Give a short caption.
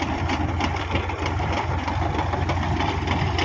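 Tractor diesel engine running under load while its chain trencher attachment digs a trench, the toothed chain clattering through the soil.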